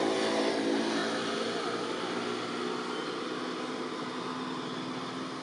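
A motor vehicle's engine running steadily, loudest about half a second in and then slowly fading.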